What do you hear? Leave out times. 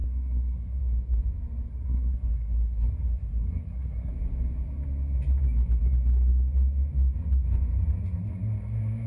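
Porsche GT3 Cup race car's flat-six engine idling with a loud, uneven low rumble, heard from inside the stripped, roll-caged cabin while the car stands still.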